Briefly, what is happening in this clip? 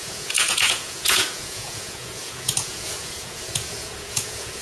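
Computer keyboard keys clicking in a few short runs.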